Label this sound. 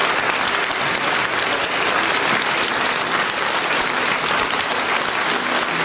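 applause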